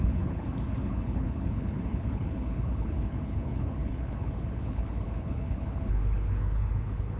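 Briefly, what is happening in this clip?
Low-floor articulated tram rolling slowly towards the listener, a steady low rumble with a thin steady whine over it for much of the time.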